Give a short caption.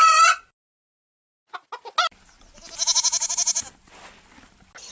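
Chickens give a few short squawking calls.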